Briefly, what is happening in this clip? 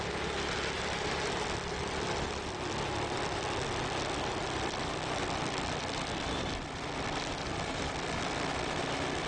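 Motorcycle engine running at road speed under wind rushing over the microphone.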